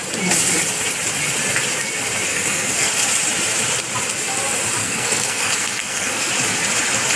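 Sliced bitter gourd frying in hot oil in a metal wok: a steady, loud sizzle.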